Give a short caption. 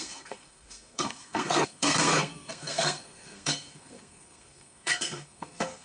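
Irregular bursts of clattering.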